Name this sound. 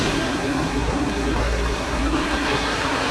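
background noise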